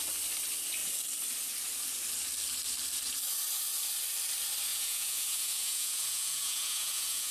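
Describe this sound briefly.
Tap water running into a plastic container.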